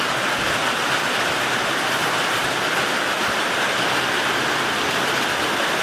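Heavy rain pouring down, a steady even hiss heard from inside a wooden barn.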